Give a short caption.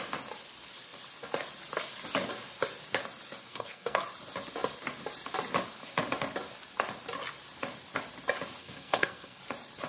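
Chopped onion, scallions and peppers sizzling in hot oil in a metal pot.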